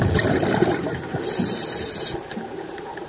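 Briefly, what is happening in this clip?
Scuba regulator breathing underwater: short hissing inhales through the regulator alternating with louder rushes of exhaled bubbles, several breaths in a row.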